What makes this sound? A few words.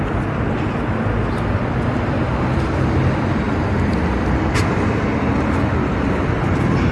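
traffic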